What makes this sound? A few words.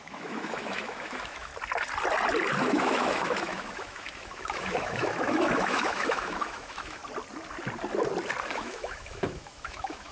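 canoe paddle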